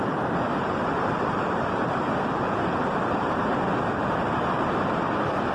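Steady wind noise and the wash of surf on the beach, an even, unbroken rush with no distinct events.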